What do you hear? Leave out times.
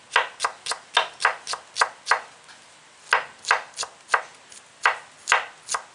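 Kitchen knife cutting fresh ginger into thin julienne strips on a wooden cutting board.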